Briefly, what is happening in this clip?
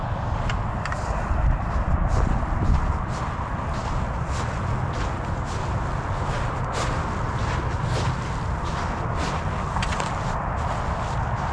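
Scattered knocks and rustles from a handheld camera being moved about, with footsteps on grass, over a steady low outdoor background.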